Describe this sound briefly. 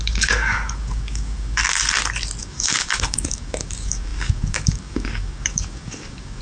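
A person biting into an unpeeled banana and chewing it, peel and all.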